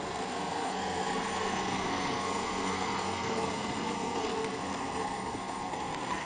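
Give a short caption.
Car driving: steady engine and road noise heard from inside a moving car.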